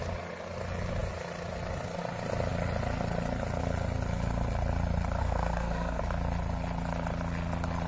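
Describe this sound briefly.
Helicopter rotor and engine running as it comes in low to land.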